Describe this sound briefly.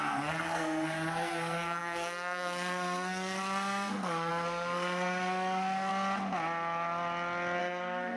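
Race car engines at full throttle up a hill-climb course, revving hard. The pitch climbs and drops back sharply at each gear change.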